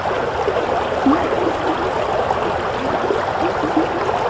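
Steady wash of river water with small gurgles scattered through it.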